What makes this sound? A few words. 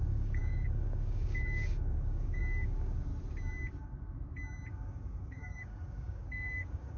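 reverse beeper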